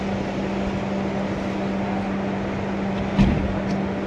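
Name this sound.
motor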